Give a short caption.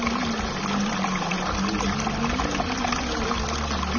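Shallow water trickling steadily down a flat rock channel and spilling into a still pool, a soft, even trickle.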